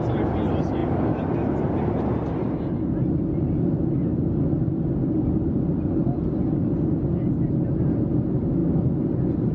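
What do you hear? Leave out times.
Steady low roar of a Boeing 737-700's jet engines and airflow heard inside the cabin in flight.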